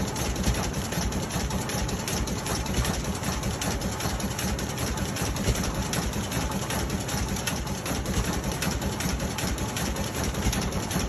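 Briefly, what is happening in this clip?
Rumely OilPull Type E tractor's big two-cylinder engine running steadily, an even beat of firing strokes throughout.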